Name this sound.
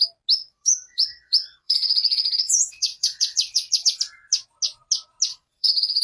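songbird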